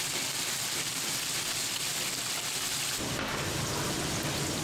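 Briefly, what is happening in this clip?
Battered, galbi-marinated pork pieces deep-frying in a tray of hot oil, with a steady, dense sizzle and crackle of bubbling fat.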